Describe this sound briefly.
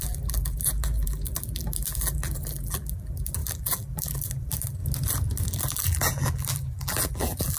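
Hands handling a plastic tub of green slime and its snap-on lid: scattered sharp clicks and taps of the plastic.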